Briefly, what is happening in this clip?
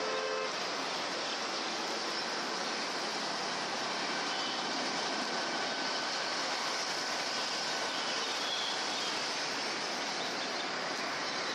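Steady road and traffic noise heard from a moving vehicle.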